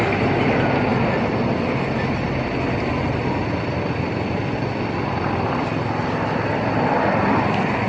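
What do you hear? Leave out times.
Road traffic.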